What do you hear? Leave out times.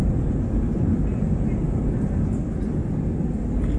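Airbus A320 on its takeoff roll, heard from inside the cabin: a loud, steady low rumble of the engines at takeoff thrust and the wheels on the runway, with scattered light rattles.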